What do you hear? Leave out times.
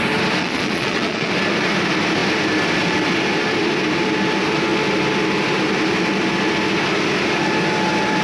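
A 1 ton-per-hour combined rice mill running: its electric motors, blowers and grain-processing machines make a steady mechanical noise with a few steady whining tones through it.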